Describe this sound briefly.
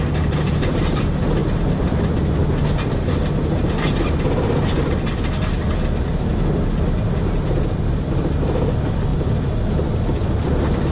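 Electric rack-railway train of the Schynige Platte Railway running steadily, heard from the driver's cab.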